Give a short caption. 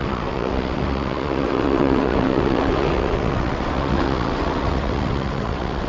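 Sea surf breaking and washing over the rocks below, a steady rush that swells louder as waves come in, with wind buffeting the microphone.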